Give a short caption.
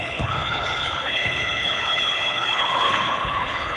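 Girls' voices shouting and cheering in a gym hall during a volleyball rally.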